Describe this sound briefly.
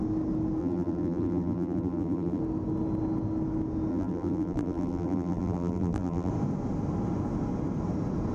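Airbus A330 cabin noise on final approach, heard from a seat beside the wing: the steady rush of the engines and airflow.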